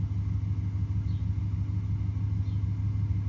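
Lexus GS F's 5.0-litre V8 idling steadily, heard from inside the cabin as a low, even rumble.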